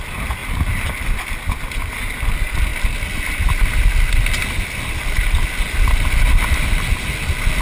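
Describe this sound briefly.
Mountain bike riding fast down a dirt singletrack: wind buffeting the microphone as a steady low rumble, with tyre noise on the dirt and a few sharp knocks from the bike over bumps.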